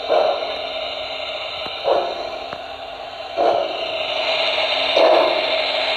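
Onboard sound system of a Broadway Limited Paragon2 HO-scale Pennsylvania Railroad 2-10-0 Decapod playing slow steam exhaust chuffs, about one every one and a half seconds, over a steady hiss and hum. It grows louder near the end as the locomotive draws level.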